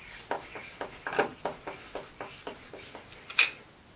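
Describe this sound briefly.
Hand screwdriver turning screws into a chrome metal wall bracket.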